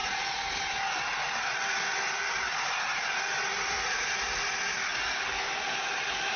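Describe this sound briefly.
A few scattered knocks and clicks as parts are handled.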